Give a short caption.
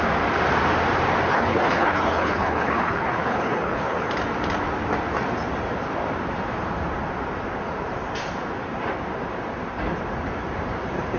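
Steady outdoor background rumble and hiss that slowly grows quieter, with a few faint clicks scattered through it.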